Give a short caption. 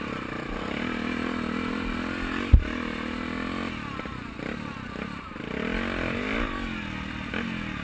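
Honda XR 250 Tornado dirt bike's single-cylinder four-stroke engine revving up and easing off while riding over rough dirt trail, with clattering and knocks from the bike over bumps.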